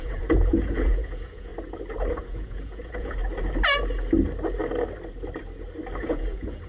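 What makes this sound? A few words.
water slap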